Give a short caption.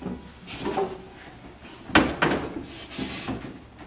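Handling noises as a bedsheet is hung and pressed over a door: several knocks and bumps with fabric rustle.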